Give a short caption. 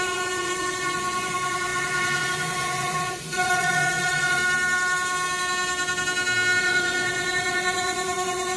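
5-axis CNC router's spindle running with a steady high whine while it machines a wooden workpiece, with a lower hum that swells and fades as the head moves and tilts.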